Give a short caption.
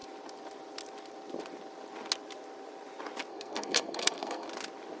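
Hot oil-bonded casting sand moulds being broken open after a metal pour: irregular crackling, clinks, rattles and scrapes of sand, metal and steel flasks, with the sand smoking and burning.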